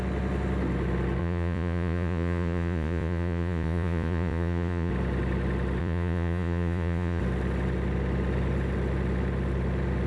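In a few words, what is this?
tractor engine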